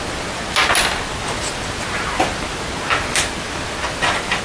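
Light clicks and taps of thin laser-cut wooden kit pieces being handled and fitted together in the hands: a pair of sharp clicks about a second in, another pair about three seconds in, and fainter ticks between.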